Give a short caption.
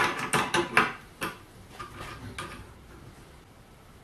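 Handling knocks and scrapes of a square wooden blank and a plywood jig, with metal clicks from the jig's threaded rods and wing nuts, as the blank is clamped in and the jig is set down on a table saw. The knocks come in irregular clusters with two short lulls.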